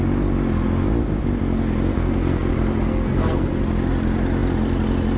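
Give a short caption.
Motorcycle engine running steadily at low revs, with an even, unchanging pitch, as the bike rolls slowly across a forecourt.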